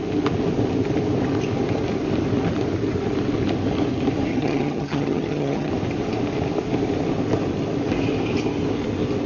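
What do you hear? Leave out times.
Model railway train rolling along the track, a steady rumble of wheels on rail and motor hum heard from a wagon in the train.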